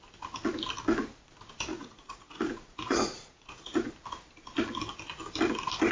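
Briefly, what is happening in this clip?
Typing on a computer keyboard.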